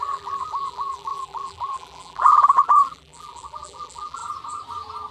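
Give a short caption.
Local zebra dove (perkutut) singing.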